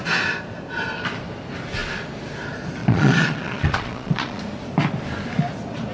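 A man breathing heavily in distress, with a string of breathy exhalations and gasps. Several sharp knocks or clicks sound in the second half, the loudest about four and a half seconds in.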